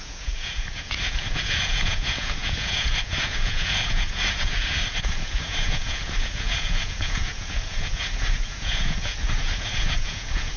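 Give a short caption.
Footsteps crunching in snow at a steady walking pace.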